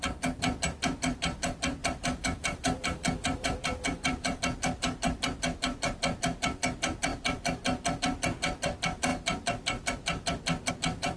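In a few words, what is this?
clock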